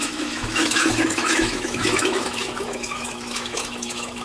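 Water pouring and splashing into a wet rotary tumbler drum that holds 9mm brass casings, as the drum is filled for cleaning.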